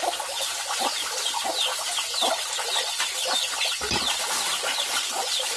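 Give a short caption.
Chickens clucking.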